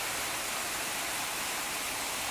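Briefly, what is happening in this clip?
Heavy rain pouring down in a steady hiss, with two brief silent breaks.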